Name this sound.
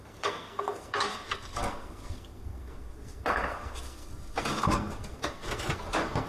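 metal tools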